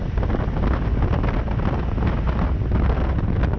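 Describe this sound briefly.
Wind buffeting the microphone of a rider-mounted camera on a moving Triumph Tiger 1200 motorcycle, with the bike's three-cylinder engine running steadily as a low rumble beneath it.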